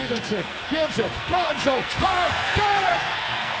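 Basketball game broadcast audio at moderate level: a ball bouncing on a hardwood court, with a string of short rising-and-falling squeaky tones and a voice underneath.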